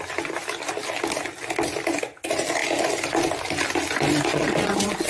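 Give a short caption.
A metal spoon beats egg and sugar in a bowl: a fast, steady run of clicks and scrapes against the bowl.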